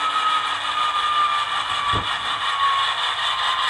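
Sound decoder of an HO-scale GE C44-9W model locomotive playing its diesel engine sound through the model's small speaker, with a thin whine that slowly falls in pitch and a brief low thump about two seconds in.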